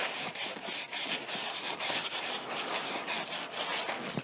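Blue cleaning paper rubbed and wiped over the zinc-plated steel Tema coupler of a balloon propane cylinder: a faint, continuous scrubbing rustle that pauses briefly near the end.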